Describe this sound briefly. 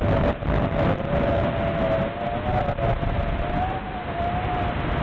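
Micro FPV quadcopter's brushless motors whining under a loud rushing hiss, the pitch wandering up and down with throttle.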